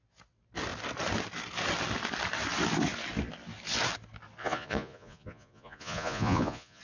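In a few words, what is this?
electric kettle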